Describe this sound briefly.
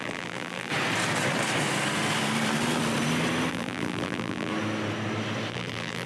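GBRF Class 66 diesel locomotive's two-stroke EMD V12 engine running as it slowly draws its cement tanker train away.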